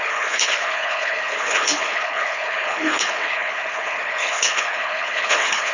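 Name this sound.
scissors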